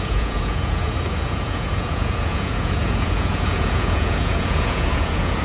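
Coach bus engine running with a steady low rumble and road noise as the bus pulls out and turns past at low speed.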